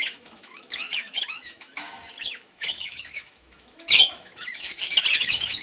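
Budgerigars chirping and chattering in short scattered calls, with a brief loud rustle about four seconds in and busier chatter near the end.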